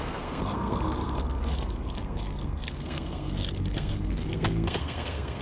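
Reflective foil-faced bubble insulation crinkling and rustling in short irregular crackles as the sheets are handled, bent and cut, over a steady low rumble.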